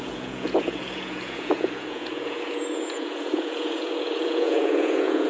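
A motor running steadily with a low, pulsing hum that drops away about two and a half seconds in, leaving a steadier, higher drone. A few short faint clicks come near the start and middle.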